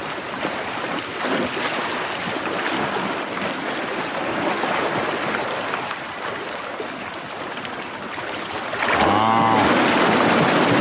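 Water splashing and churning as a herd of African buffalo wades and swims through a pool. About nine seconds in, an animal gives one short bawl, and the splashing grows louder.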